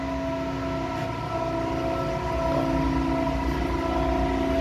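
Steady machinery drone aboard a ship: several constant tones held over a low rumble.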